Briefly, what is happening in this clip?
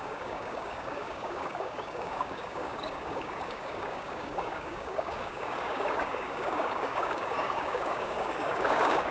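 Shallow forest stream running over a rocky riffle: a steady rush of water that swells louder a few times.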